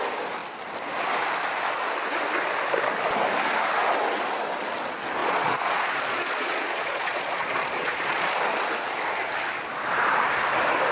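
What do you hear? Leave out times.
Masses of broken ice shards jostled by waves.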